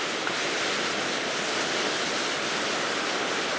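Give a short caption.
Ocean surf breaking and washing up a beach: a steady, continuous rush of waves.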